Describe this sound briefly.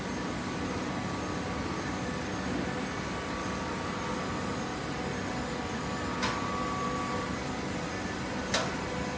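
TCM horizontal hydraulic baler running: a steady machine hum with several held tones.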